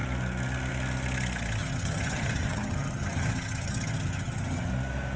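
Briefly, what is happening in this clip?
Stump grinder running hard as its toothed cutter wheel chews into a tree stump and sprays chips.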